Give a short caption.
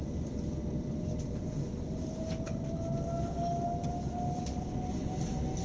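Steady rumble of an Electrostar electric train running, heard from inside the carriage, with scattered short clicks.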